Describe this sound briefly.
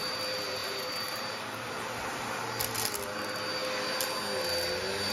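Eureka upright bagless vacuum cleaner running steadily on a rug.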